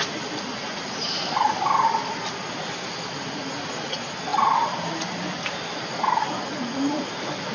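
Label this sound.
animal calls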